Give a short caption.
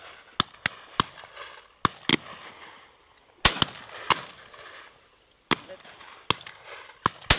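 A line of shotguns firing at driven game birds.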